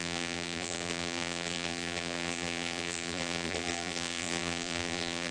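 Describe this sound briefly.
Outdoor ambience: a steady background hiss with scattered short, high bird chirps and a few faint ticks.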